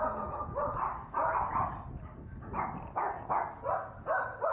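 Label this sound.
dog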